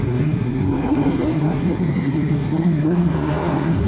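Motorcycles riding past one after another, their engines revving, the pitch rising and falling as each goes by. A sport bike passes close near the end.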